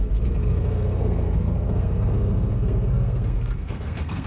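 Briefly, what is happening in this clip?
A 1956 Chevrolet truck's 235 straight-six engine running on the road.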